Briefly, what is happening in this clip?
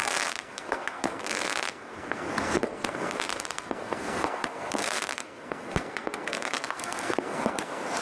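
Aerial fireworks going off.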